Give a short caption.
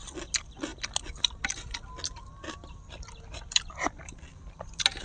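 Close-miked eating: a string of short, irregular mouth smacks and chewing sounds, with spoons scraping and clicking against a metal serving tray.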